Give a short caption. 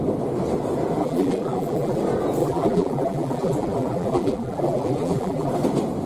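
Moka Railway diesel railcar running at speed, heard from inside the carriage: a steady rumble of engine and wheels, with the clickety-clack of the wheels over rail joints.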